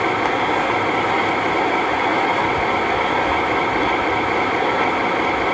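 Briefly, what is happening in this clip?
Steady, unchanging droning noise with a faint constant hum, as of a motor or machine running; no change or sudden event.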